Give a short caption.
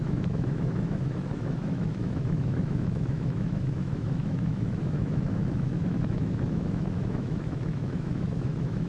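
Atomic bomb explosion.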